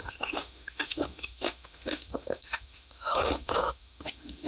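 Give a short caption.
Close-miked eating.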